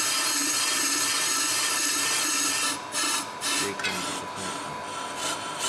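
Pro-Cut on-car brake lathe's cutting tool scraping metal off a spinning brake disc during a rough cut. The scrape is loud and continuous for about three seconds, then breaks up a few times and goes on quieter. This intermittent cut is the sign of a distorted, misaligned disc with runout.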